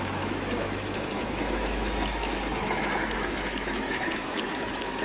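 Garden-railway model of a Harz narrow-gauge steam tank locomotive running along the track with its coaches: a steady low hum that deepens about a second in, with light clicking from the wheels on the rails.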